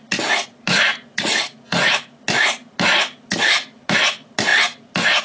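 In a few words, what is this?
knife sharpener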